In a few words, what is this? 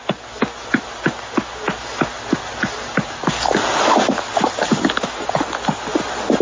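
clicks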